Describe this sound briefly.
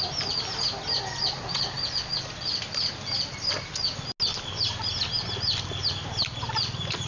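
Chickens clucking, with long runs of rapid, repeated high chirps and a steady high tone.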